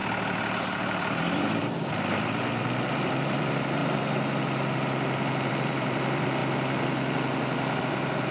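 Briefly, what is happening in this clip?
Diesel engine of a 2003 Freightliner M2-106 single-axle box truck running steadily at low speed, heard from outside the truck.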